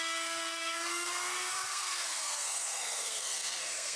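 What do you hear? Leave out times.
Electric router with a bearing-guided bit spinning up and running at a steady high pitch as it cuts along the edge of a wooden guitar neck.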